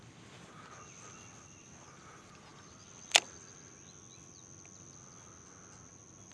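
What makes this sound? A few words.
insects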